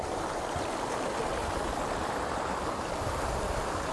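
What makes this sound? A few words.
waterfall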